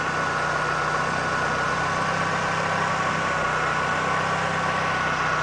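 Eagle Talon DL's 4G37 four-cylinder engine idling steadily, heard from underneath the car, with a steady high whine running over it.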